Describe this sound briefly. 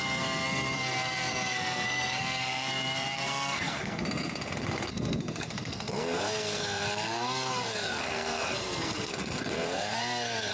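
Two-stroke engine of a handheld petrol earth auger running fast while drilling a planting hole in soil.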